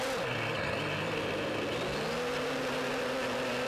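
A drone's electric motors and propellers whine, recorded on board, over a steady rush of air. The motor pitch drops just after the start as the drone descends, then climbs again about two seconds in.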